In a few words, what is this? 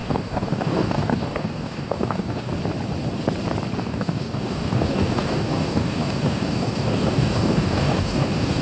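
bicycle ride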